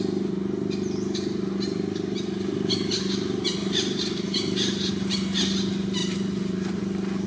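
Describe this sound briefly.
A steady low mechanical hum, like an engine running.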